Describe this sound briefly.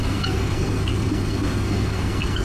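Marker pen on a whiteboard, giving short faint squeaks and ticks as it writes, scattered through the whole stretch, over a steady low hum.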